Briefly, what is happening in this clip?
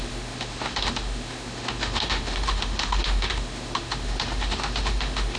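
Typing on a computer keyboard.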